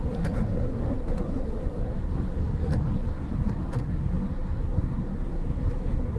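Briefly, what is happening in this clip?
Steady low rumble of airflow and engines inside the cabin of a Boeing 787-8 during its landing.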